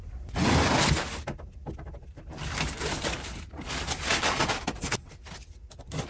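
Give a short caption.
Fine-line and masking tape being peeled off freshly sprayed car paint in a series of short pulls.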